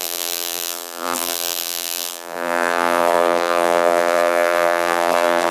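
Road traffic: a motor vehicle's engine running, rising in pitch and growing louder about halfway through.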